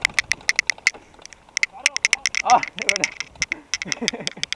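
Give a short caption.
Mountain bike clattering and rattling over a rough dirt trail, heard through the rider's action camera: a dense run of fast clicks and rattles.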